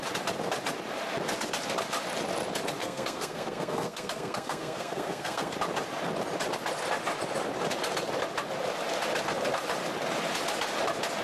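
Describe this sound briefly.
Diesel-hydraulic locomotive hauling a passenger train at speed, heard from a carriage window just behind it: a steady rush of running noise with rapid clicking of wheels over rail joints and a steady whine from the locomotive.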